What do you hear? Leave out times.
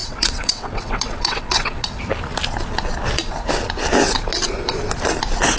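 Chewing mouthfuls of rice, with many sharp clicks of chopsticks against a ceramic rice bowl.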